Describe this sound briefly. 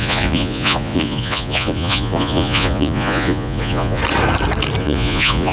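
Close-up eating sounds of two people biting, chewing and tearing bhature (puffy deep-fried bread) dipped in chole curry: a dense run of small crisp clicks and wet mouth noises.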